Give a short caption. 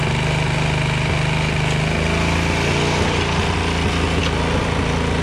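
Hyundai HTY 140 petrol rotavator engine running steadily at an even speed, "running sweet as a nut" with its governor spring refitted so it no longer races at full throttle.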